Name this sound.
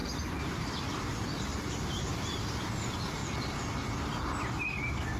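bird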